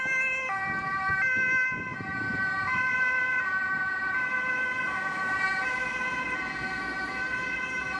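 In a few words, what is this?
siren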